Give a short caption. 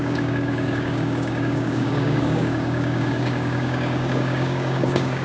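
Car engine running steadily at low revs while the car rolls slowly, heard from inside the cabin as an even hum.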